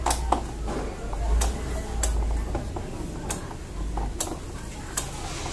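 Sharp plastic clicks and taps, about nine at irregular intervals, as the scooter's front fairing panel beside the turn-signal light is pressed back into place, over a low steady hum.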